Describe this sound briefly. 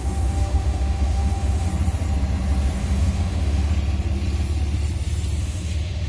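Union Pacific intermodal freight train going by, its diesel locomotives making a deep, steady rumble.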